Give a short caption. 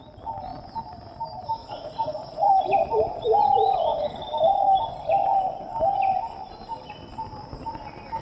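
Birds calling faintly.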